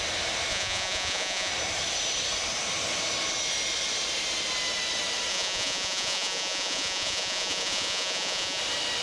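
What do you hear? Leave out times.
Magnetic drill's electric motor running under load as an annular cutter bores a 5/8-inch hole through steel angle, a steady high whine.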